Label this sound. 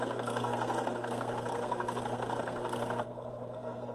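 drill press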